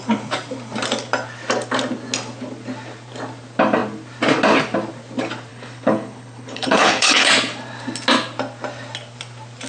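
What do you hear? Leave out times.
Irregular clinks, clicks and knocks of steel parts and hand tools being handled on a workbench, some with a brief metallic ring.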